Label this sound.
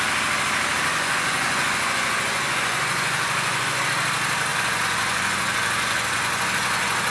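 motorcycle engine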